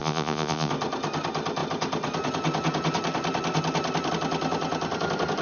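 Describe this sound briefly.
Brother PE800 single-needle embroidery machine stitching at speed: a fast, even clatter of the needle, with a high hum that shifts pitch now and then.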